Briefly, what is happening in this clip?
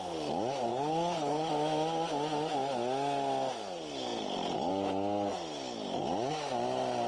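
Stihl chainsaw engine revving up and down over and over while cutting through brush and small stems.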